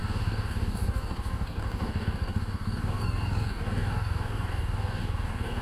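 Motorcycle engine running steadily, a fast, even run of firing pulses.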